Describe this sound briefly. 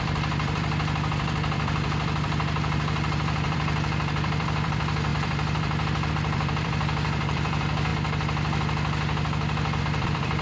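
25 hp diesel engine of a small hydraulic water well drilling rig running steadily at a constant speed.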